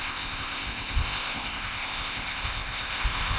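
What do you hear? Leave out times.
Motorcycle riding at road speed, its engine running steadily under a constant rush of wind on the camera's microphone.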